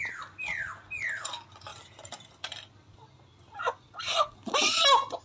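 Chickens calling: three or four short falling calls in the first second and a half, then louder harsh squawking calls near the end.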